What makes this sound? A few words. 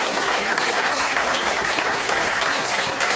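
applause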